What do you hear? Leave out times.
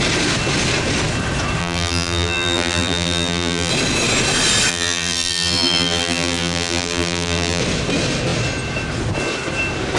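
Double-stack intermodal well cars rolling past on a curve: a steady rumble of steel wheels on rail, with high-pitched wheel flange squeal that comes and goes as the wheels grind through the curve.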